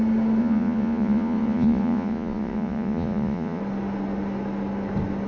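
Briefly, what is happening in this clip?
A sustained low drone from the piece's score.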